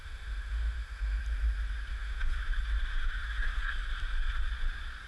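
Wind buffeting the microphone of a body-worn camera, a low uneven rumble that swells and drops, with a steady hiss above it.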